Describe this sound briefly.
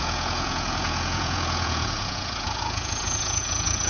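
MTZ 820.4 tractor's turbocharged diesel engine running and revving up and down in several surges while working the front loader, a high whistle rising and falling with the revs.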